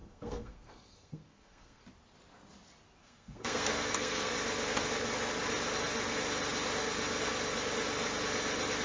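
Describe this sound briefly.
A sharp click and some handling noises.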